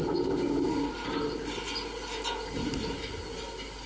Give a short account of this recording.
contact microphones attached to metal fence. day is very windy